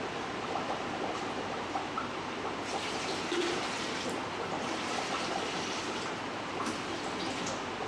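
Water poured from a jug into the stainless-steel hopper of a soft-serve ice cream machine, splashing steadily as the hopper is rinsed, with a single knock about three and a half seconds in.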